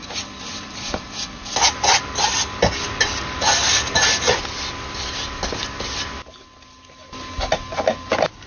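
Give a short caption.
Small hand wire brush scrubbing stripper-softened old paint off a vintage Eveready lantern's metal top cap in rapid back-and-forth strokes. Quieter scattered handling sounds come first.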